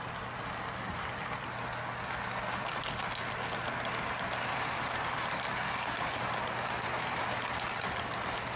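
Lionel O-gauge toy train running on its track, a steady rolling rumble that grows louder as it comes closer, with bursts of clicking as the wheels pass over rail joints and a track crossing.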